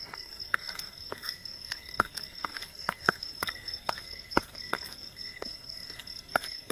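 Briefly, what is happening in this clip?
A steady night chorus of crickets and other insects trilling, with one insect calling on and off in repeated phrases, over scattered small clicks and scrapes of a spoon against a plastic plate.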